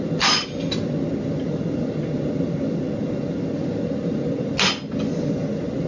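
Two sharp hand-hammer blows on steel clamped in a vise, about four and a half seconds apart, each with a brief metallic ring, as the mouth of a forged animal head is pushed into shape. A steady low hum runs underneath.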